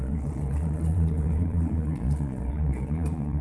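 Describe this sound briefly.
Steady low drone of a jet airliner in flight, engines and rushing air heard from inside the cabin.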